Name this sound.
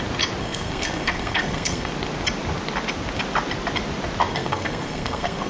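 kitten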